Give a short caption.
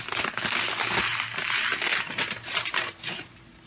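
A foil pouch of boxed rice sides crinkling and rustling as it is handled.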